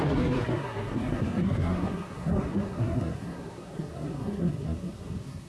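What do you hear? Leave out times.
Rolling thunder.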